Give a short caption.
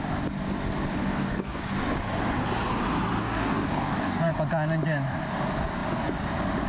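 Wind buffeting the camera's microphone on a moving bicycle: a loud, steady rumble.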